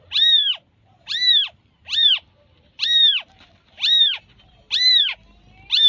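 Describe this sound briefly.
Newborn kitten meowing over and over.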